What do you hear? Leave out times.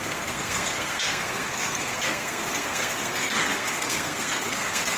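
Steady patter of rain, with occasional sharper, louder drops striking close by.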